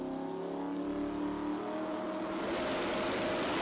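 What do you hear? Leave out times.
Drag race cars' V8 engines, among them a 2011 Mustang GT's Boss 302–based Coyote, at the starting line.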